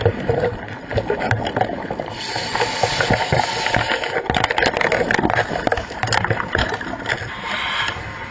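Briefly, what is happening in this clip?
Underwater sound of a scuba dive.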